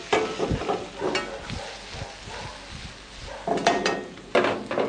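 Metal wok ladle scraping and clanking against a steel wok as diced bell peppers and onion are stir-fried, the vegetables sizzling steadily. The clanks come near the start, about a second in, and several around four seconds in.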